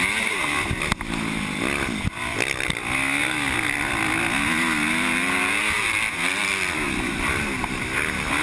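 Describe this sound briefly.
Motocross dirt bike engine revving hard under race riding, its pitch climbing and falling again and again with throttle and gear changes, over a steady rush of wind on the microphone.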